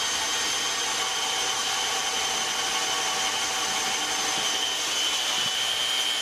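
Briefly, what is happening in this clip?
Cordless drill running steadily, boring a hole into a wooden 2x4 block with a 1 1/4-inch Bosch spade (paddle) bit, a steady high whine over the drilling noise.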